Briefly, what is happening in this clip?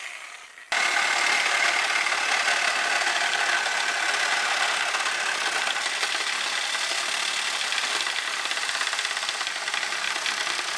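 Corded DeWalt reciprocating saw cutting through a carbon-fibre bike frame: a steady, loud buzzing rasp.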